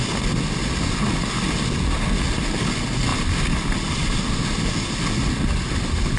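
Canoe hull sliding over packed snow, a steady rough rumble, with wind on the microphone.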